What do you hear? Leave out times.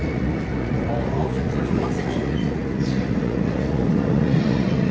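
Line 1 electric commuter train running along the track, heard from inside the car: a steady rumble of wheels on rail with scattered clicks over the rail joints.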